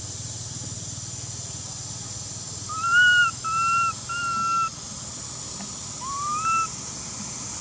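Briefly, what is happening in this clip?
Baby long-tailed macaque crying: short, high, whistle-like calls, some rising in pitch. They come in groups.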